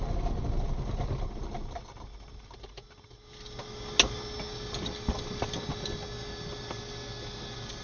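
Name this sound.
aircraft engine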